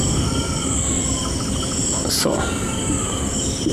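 A steady high-pitched background drone of several unchanging whining tones over a low hum, with one brief sound about two and a half seconds in.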